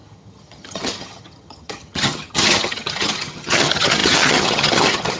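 McDonald's paper takeaway bag rustling and crinkling as a hand rummages inside it. It starts about two and a half seconds in, after a few soft taps.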